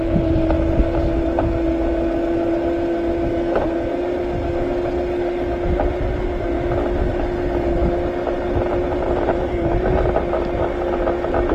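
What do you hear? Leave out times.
Razor E150 electric scooter's brushed motor and chain drive whining steadily under way at about 7 to 8 mph on a 6-cell lipo, over low wind and tyre rumble.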